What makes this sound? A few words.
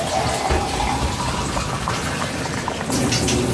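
pouring water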